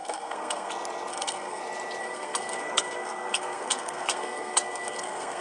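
Flat-blade screwdriver turning the screw on a pipe bonding clamp fastened to black iron gas pipe: faint, irregular small metal clicks and scrapes, over a faint steady hum of several tones.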